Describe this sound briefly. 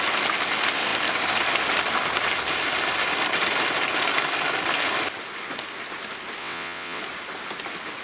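Large-drop rain shower falling steadily on a yard.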